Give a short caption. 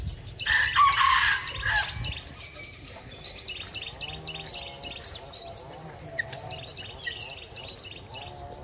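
Many small birds chirping rapidly and continuously in high, overlapping calls.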